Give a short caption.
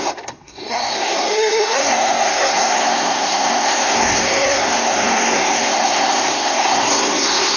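Cordless drill/driver boring a small hole into a hard plastic post, its motor whine wavering in pitch as the bit bites.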